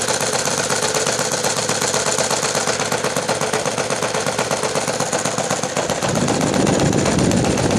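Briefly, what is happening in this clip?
YS 110 FZ supercharged four-stroke glow engine of an RC model airplane idling steadily after a tune-up and resealing, a fast, even stream of exhaust pulses.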